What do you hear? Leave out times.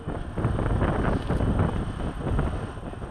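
A diesel railcar idling in the distance, heard as a steady low hum, under irregular outdoor noise.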